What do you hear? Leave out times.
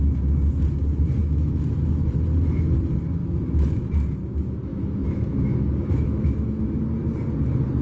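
71-134K (LM-99K) tram running along the track, heard on board.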